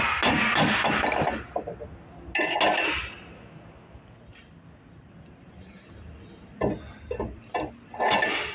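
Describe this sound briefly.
Metal hydraulic-motor parts clinking and knocking as they are handled and worked on over a bench vise during a shaft-seal change, in several short bursts with pauses between.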